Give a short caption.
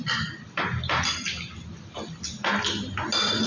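Metal spoons clinking and scraping against ceramic bowls and plates while eating: a string of irregular sharp clicks with short ringing.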